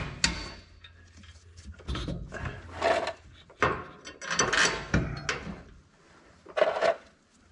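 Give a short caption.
Short, irregular bouts of metallic clicking and scraping from hand tools working the bolts of an RV's rear air-spring bracket, with pauses between the bouts.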